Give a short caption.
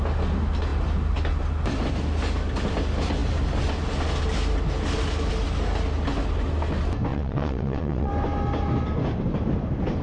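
Passenger train moving off and gathering way: a low steady rumble with the clatter of wheels over the rails, heard from an open carriage doorway.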